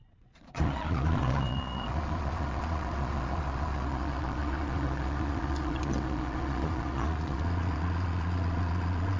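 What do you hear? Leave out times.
John Deere 7405 tractor's diesel engine being started with the key: a short beep.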